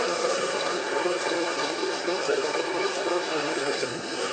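Delta 9-inch benchtop bandsaw running at speed with no load: a steady, even motor hum and blade whir. It is being run freely to check the newly set blade guides and bearings.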